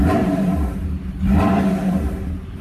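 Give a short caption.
TVR Sagaris engine running through its exhaust, heard at the tailpipe.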